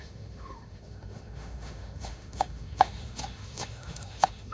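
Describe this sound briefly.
Large kitchen knife chopping herbs and chillies on a thick round wooden chopping board: a quick, uneven run of sharp knocks.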